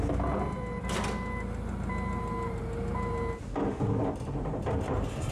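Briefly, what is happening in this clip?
A forklift running with a low rumble, its alarm beeping several times.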